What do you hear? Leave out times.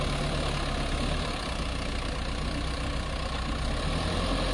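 Diesel engine of an ACE AX-124 backhoe loader running steadily while its front loader bucket scoops, lifts and dumps soil.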